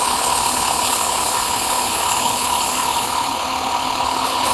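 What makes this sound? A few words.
knife sharpener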